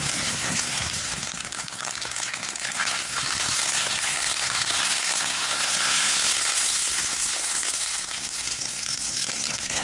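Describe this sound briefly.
Raw ribeye steak sizzling steadily as it sears in hot fat in an iron pan over an open wood fire.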